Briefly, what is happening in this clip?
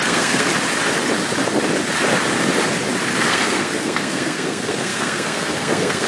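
Skis sliding downhill over snow with wind rushing across the microphone: a steady rough hiss that swells and eases a little.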